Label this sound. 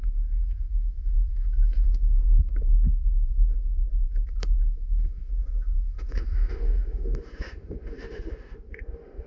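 underwater water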